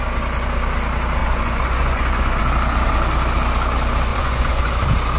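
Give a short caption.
MAN TGM 18.340 truck's six-cylinder diesel idling steadily, with a low, even hum.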